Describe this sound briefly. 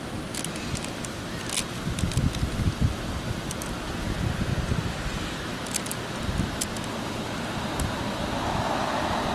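Outdoor background noise.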